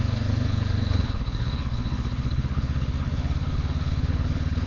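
Honda CB500X's 471 cc parallel-twin engine running at low street speed, its note shifting about a second in.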